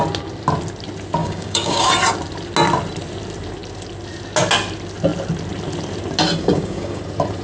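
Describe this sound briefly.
Spatula stirring and scraping through thick, wet spiced rice in a metal kadai over a steady frying sizzle.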